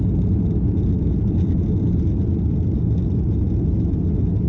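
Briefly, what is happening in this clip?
Steady low rumble of a jet airliner's cabin in flight, engines and airflow noise with no distinct events.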